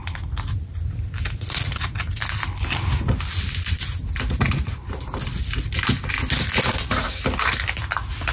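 Plastic packaging crinkling and tearing in the hands as a photocard is taken out of its plastic sleeve: scattered sharp crackles, the loudest about one and a half seconds in and about six and a half seconds in.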